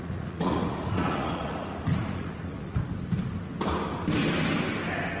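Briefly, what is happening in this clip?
Squash ball struck by a racket and rebounding off the court walls: a string of sharp hits and thuds, about seven or eight, each echoing in the enclosed court.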